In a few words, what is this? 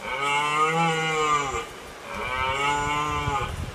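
deer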